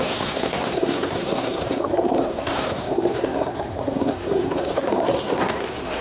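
Flock of domestic pigeons cooing steadily, with scattered light taps and an occasional wing flap.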